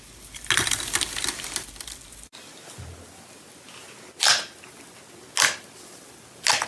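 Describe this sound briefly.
Hand squishing clear slime mixed with small beads, a dense crackle of wet clicks and crunches.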